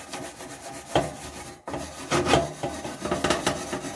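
Scrubbing a wire oven rack, a run of uneven rasping scrub strokes with a brief pause a little under two seconds in.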